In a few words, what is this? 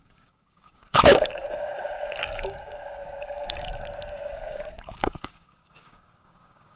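water splashing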